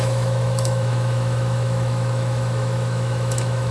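Two faint computer-mouse clicks, about a second in and near the end, as the NVR's camera view is switched to full screen, over a steady low electrical hum with a faint high tone.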